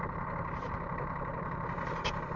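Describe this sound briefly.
A steady mechanical hum that holds unchanged throughout.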